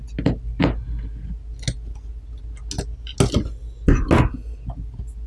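Scattered light clicks and taps of a metal pry tool against a smartphone's main board and flex-cable connectors as the board is pried loose, the loudest pair about three and a half seconds in.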